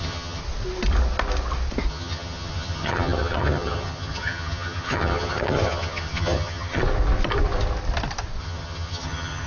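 Meat cleaver chopping lemongrass stalks and ginger on a thick round wooden chopping block: sharp knocks, mostly in pairs about half a second apart, coming every two seconds or so.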